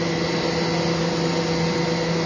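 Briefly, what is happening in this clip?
A twin-screw corn puff extrusion line running: machinery hum and whir with a few held tones.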